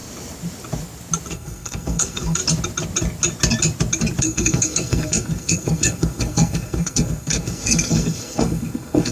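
Honda Rebel 250 twin-cylinder block being worked down by hand over the pistons and cylinder studs: rapid, irregular metal-on-metal clicking and ticking, several clicks a second, starting about a second in.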